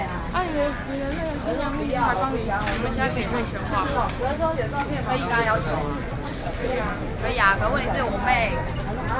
Sanchong, New Taipei city - SoundWalk
5 October 2012, ~22:00